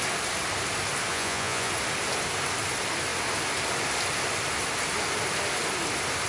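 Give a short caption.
Heavy rain falling steadily on corrugated tin roofs and the ground.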